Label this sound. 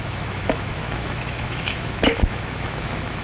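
axe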